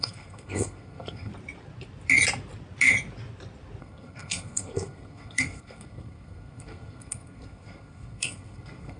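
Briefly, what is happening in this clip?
Metal spoon clinking and scraping against a ceramic bowl while scooping sambar, in irregular sharp clinks.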